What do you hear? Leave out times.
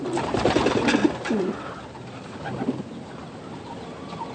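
Domestic pigeons cooing over and over in low, warbling coos.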